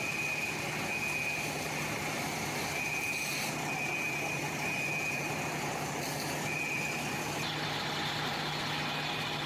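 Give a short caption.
Fire engine's diesel engine running steadily with a low drone, while a high-pitched beep repeats in short runs on and off.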